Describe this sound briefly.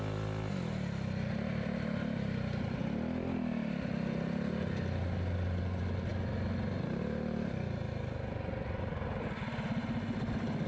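Pit bike engine running under load as it is ridden.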